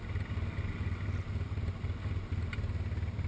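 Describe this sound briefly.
ATV engine idling steadily with a low, even throb, heard close up from the machine itself.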